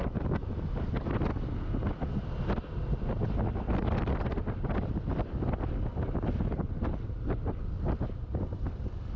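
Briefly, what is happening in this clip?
Heavy wind buffeting on the microphone of a moving motorcycle, with the engine's note running faintly underneath and drifting slowly in pitch.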